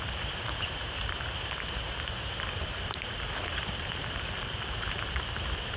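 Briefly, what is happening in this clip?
Light rain: a steady soft hiss with scattered sharp drop clicks.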